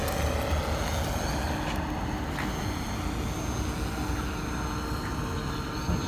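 Electric RC plane's brushless motor and propeller running in flight, a steady whine that fades as the plane flies away.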